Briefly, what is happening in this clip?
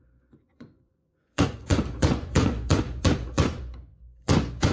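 A steel adjustable wrench used as a hammer, striking a fog machine's aluminium vaporizer block to pound a stuck part out.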